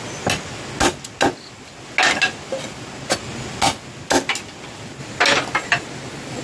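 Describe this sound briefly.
Machete chopping and splitting green bamboo on a wooden block.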